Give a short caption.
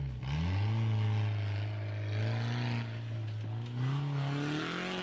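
Off-road 4x4 engine revving in surges: it holds steady, climbs and drops again.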